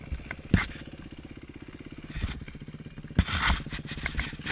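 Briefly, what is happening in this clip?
Kawasaki KX450F single-cylinder four-stroke motocross engine running, its revs rising and falling with the throttle.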